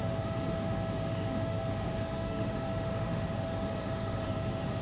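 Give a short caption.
Helicopter heard from on board: the engine and rotor give a steady drone with a constant whine above it, unchanging throughout.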